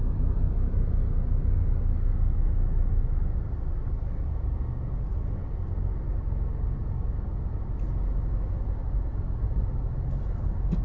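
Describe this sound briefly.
Steady low engine and road noise of a car moving through city traffic, heard from inside the cabin.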